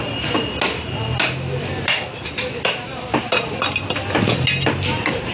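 A butcher's cleaver chopping a cow's leg on a wooden block: about a dozen sharp chops at uneven spacing, roughly two a second.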